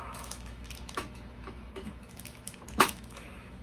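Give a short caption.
Clear plastic wrapping crinkling and small plastic clicks and taps as a multi-head LED grow light is handled.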